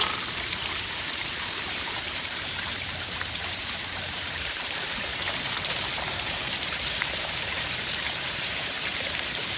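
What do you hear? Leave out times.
Water from a newly built pondless waterfall splashing down a pond liner onto river rock on its first test run.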